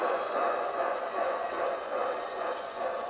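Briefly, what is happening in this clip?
Sampled steam-engine sound from a Quantum Titan model-railroad sound decoder, played through small onboard speakers.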